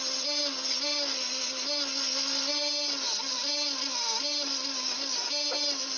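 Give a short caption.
Belt grinder running steadily, its motor humming under the high hiss of a small steel spike being ground against the belt.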